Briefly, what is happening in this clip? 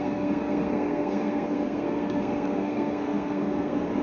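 Steady low electrical hum over a faint even hiss: room tone.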